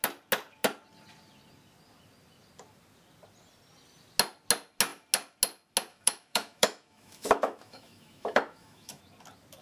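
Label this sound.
hammer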